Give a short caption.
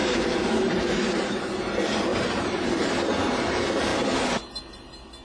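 Freight train of enclosed autorack cars rolling past close by, a loud steady rumble and rattle of wheels on rail.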